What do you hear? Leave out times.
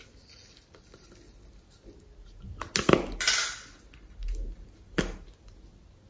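Hands handling and opening small hard plastic cases and capped tubes.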